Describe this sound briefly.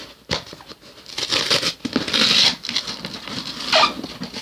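A cardboard shipping box being opened by hand: the packing tape is picked at and ripped, and the cardboard tears and rustles in short repeated bursts.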